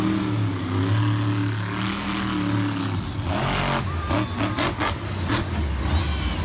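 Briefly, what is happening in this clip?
Monster truck engine revving hard and dropping back again and again, its pitch rising and falling, with several sharp bangs along the way.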